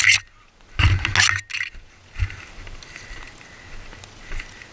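Footsteps on dry, stony ground with scraping and rustling of brush and gear, two louder, longer scrapes in the first two seconds, then softer scuffs and dull thuds.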